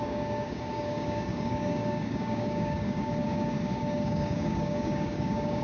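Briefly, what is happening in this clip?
JR 205 series electric commuter train pulling into a station platform and slowing to a stop, with the rumble of the cars swelling and easing.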